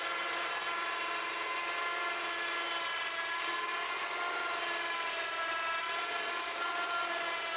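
Electric winch motor running steadily with a gear whine as it lowers a heavy water tote on a homemade forklift, then cutting off near the end.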